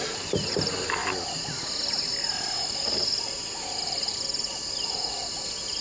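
Insects chirring in the bush: a steady high hiss with pulsing trills. Underneath, a short, slightly falling low call repeats about twice a second, and there are two sharp clicks about half a second in.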